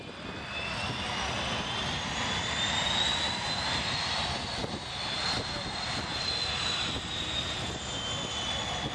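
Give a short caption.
Piston-engined World War II fighters running on the runway.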